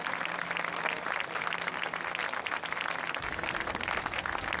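Audience applauding: many people clapping steadily at the end of a film screening.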